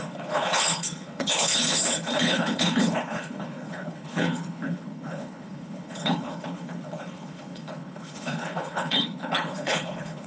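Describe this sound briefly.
Scattered metal clinks and clanks of hardware being handled on a heavy metal lathe's headstock, coming irregularly.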